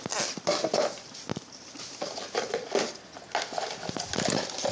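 Irregular light clicks and taps, with a sharper knock about three seconds in: a crab's hard legs and shell tapping against an upturned clear plastic container and the tile floor it sits on.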